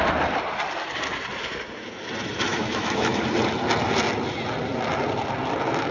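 Jet engine noise from the Blue Angels' four F/A-18 jets flying in close formation: a loud, steady rush that dips briefly about two seconds in, then swells again with a crackle.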